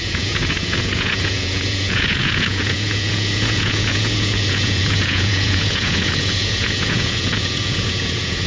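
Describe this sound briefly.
Wind rushing over the microphone of a moving motorcycle, with the bike's engine running as a low drone underneath.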